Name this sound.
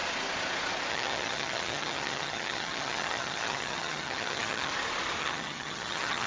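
fire truck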